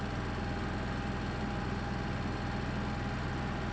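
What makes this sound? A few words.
generator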